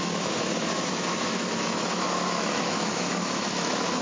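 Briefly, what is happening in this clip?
The small engines of several quarter midget race cars running laps on a dirt oval, a steady engine drone at an even level.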